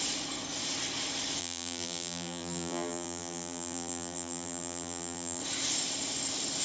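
EDM drilling machine cutting carbide: a steady hiss of dielectric fluid spraying at the electrode, over a steady electrical hum. The hiss eases after about two seconds, with a finer crackle in the middle, and strengthens again near the end.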